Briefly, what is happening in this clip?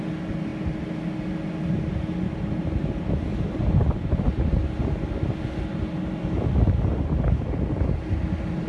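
Kubota SVL95 compact track loader's diesel engine running steadily, with several louder, rougher surges as its hydraulics move the Bradco HP600 cold planer attachment.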